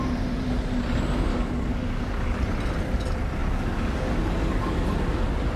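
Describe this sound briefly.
Steady mixed traffic at a road and tram intersection: an articulated city bus, cars and a tram passing, over a heavy low rumble that never lets up.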